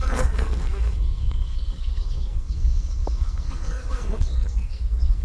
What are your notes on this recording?
dead fish on a coast. two contact mics under the corpse and two omnis above it...the feast of the flies